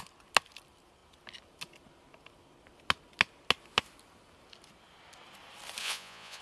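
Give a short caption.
Wooden mallet striking the top of a wooden stake, driving it into the ground.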